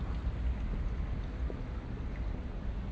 Aarau, Rathausgasse, Night, Schweiz - Nachtbus
While during the evening walks the busses were absent, now one crosses the recording